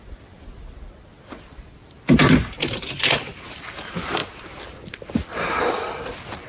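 Knocks and thumps of hand tools being handled and set down on a wooden plank deck: two sharp knocks about two and three seconds in, a few lighter ones, then a stretch of rustling and a last click near the end.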